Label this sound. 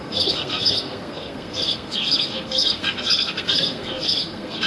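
songbird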